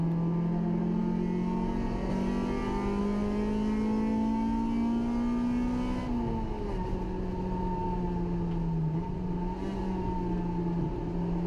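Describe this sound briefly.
Honda Civic EG6 SiR's B16A 1.6-litre VTEC four-cylinder engine under hard acceleration on track, heard from inside the stripped-out cabin.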